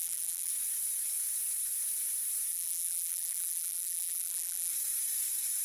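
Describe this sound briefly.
Vacula air-powered vacuum brake bleeder hissing steadily as it pulls old brake fluid out through the front caliper's bleeder screw.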